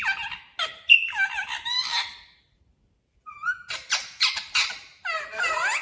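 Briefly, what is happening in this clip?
Rose-ringed (Indian ringneck) parakeet making squeaky chattering calls, short high notes sliding up and down in pitch.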